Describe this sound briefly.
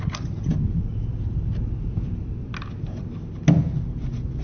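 Hand tools and metal hardware being worked under a car at the transmission mounts: irregular clicks, clinks and knocks, some in quick clusters, over a steady low hum.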